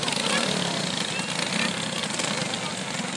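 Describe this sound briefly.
Go-kart engines running at a distance as the karts circle the track.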